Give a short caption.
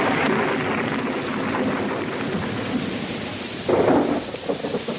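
Thunder: a rumble dying away after a clap.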